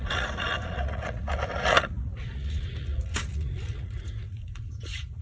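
Rustling and scraping of packaged nail files and buffers being handled on a store shelf, with two sharp clicks, the first about two seconds in and the second a second and a half later, over a steady low rumble.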